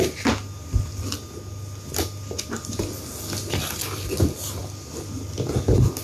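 A pressure cooker's cardboard box being picked up and turned over by hand: scattered light knocks and scrapes, with a louder thump about five and a half seconds in.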